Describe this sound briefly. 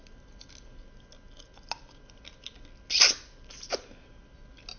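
Crab leg shells cracking and snapping as they are broken open by hand and teeth: several sharp, short cracks, with quiet chewing of the crab meat between them, close to the microphone.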